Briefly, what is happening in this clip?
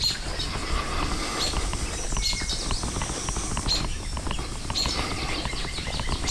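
Birds chirping.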